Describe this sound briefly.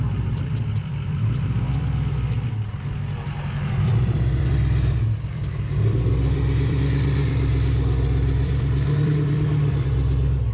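Ford F-250 pickup's diesel engine running, its revs rising and falling a few times.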